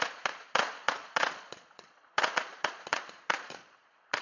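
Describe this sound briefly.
Miracle Fireworks EMP, an 84-shot multi-ball firework, firing its shots one after another.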